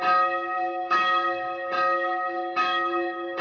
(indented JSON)
{
  "title": "Muzeum Kaszubski Park Etnograficzny im. Teodory i Izydora Gulgowskich we Wdzydzach Kiszewskich, Wdzy - Dzwony kościelne. Church bells.",
  "date": "2014-06-08 15:35:00",
  "description": "Dzwony kościelne na terenie Muzeum Kaszubskiego Parku Etnograficznego. Dźwięki nagrano podczas projektu \"Dźwiękohisotrie. Badania nad pamięcią dźwiękową Kaszubów.",
  "latitude": "54.01",
  "longitude": "17.94",
  "altitude": "143",
  "timezone": "Europe/Warsaw"
}